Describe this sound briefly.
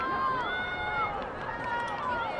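Several high girls' voices calling and shouting across an outdoor field at once, long held and falling calls overlapping, with no words made out.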